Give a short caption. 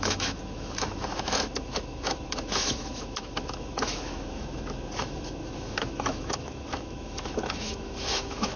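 Repeated clicks of the Skoda Octavia II's climate control buttons and rotary knobs being pressed and turned, over a steady hum of the ventilation fan inside the car's cabin.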